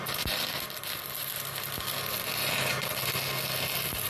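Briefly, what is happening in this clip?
Stick-welding arc from a 2.6 mm electrode on a small 450-watt Multipro INA 125A IGBT inverter welder.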